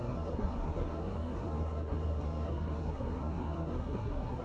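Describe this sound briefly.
Piston engine and propeller of a single-engine light plane running steadily in flight, heard from inside the cabin.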